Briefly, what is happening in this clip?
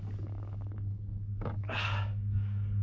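Old Town Predator PDL pedal drive running as the kayak gets under way: a steady low hum that slowly grows louder.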